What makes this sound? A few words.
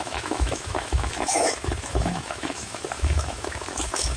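cough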